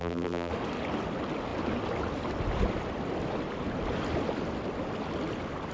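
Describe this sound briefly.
Steady rushing of a high, fast-flowing river current, an even wash of moving water.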